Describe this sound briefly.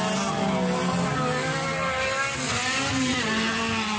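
Engines of several stock cars racing at once, their pitch constantly rising and falling as the drivers accelerate and lift off.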